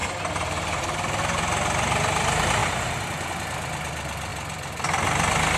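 Eicher 548 tractor's three-cylinder diesel engine running as it tows a tipping trailer, with a clattery diesel knock. The engine swells, eases off, then speeds up sharply about four and a half seconds in.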